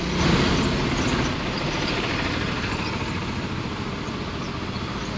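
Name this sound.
rain and traffic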